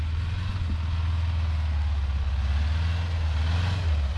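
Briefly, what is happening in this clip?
LuAZ-969's small air-cooled V4 engine running steadily as the 4x4 drives through deep mud.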